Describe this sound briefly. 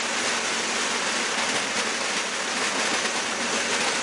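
Horn of a homemade rail draisine moving along the track.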